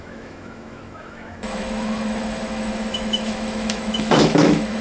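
Steady electric hum of a Green Mountain Grills Daniel Boone Prime pellet smoker running at temperature, its fan and auger working; it starts abruptly about one and a half seconds in. A short, loud clatter breaks in near the end.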